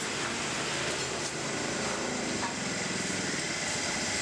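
Gas wok burner running with a steady, even roar.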